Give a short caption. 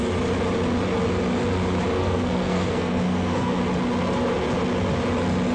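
Loud live noise-rock drone: a heavily distorted band sound of long held notes, with a dense wash of noise and no clear beat.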